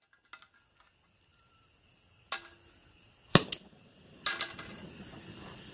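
Small metal clicks and knocks as an oxy-acetylene cutting torch is handled and lit, with a sharp pop about three seconds in. The torch flame then hisses steadily. Crickets keep up a steady high trill throughout.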